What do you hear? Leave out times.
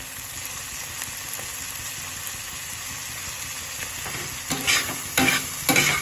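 A spatula stirs and scrapes thick paneer gravy in a frying pan while the gravy sizzles.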